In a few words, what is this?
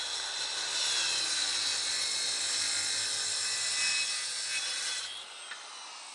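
circular saw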